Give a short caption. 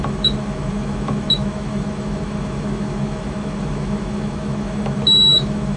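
Keysight U1733C handheld LCR meter beeping as its front-panel buttons are pressed.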